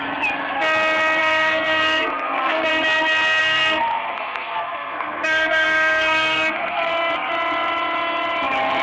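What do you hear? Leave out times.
Several boat horns sounding long, overlapping blasts at different pitches, one after another.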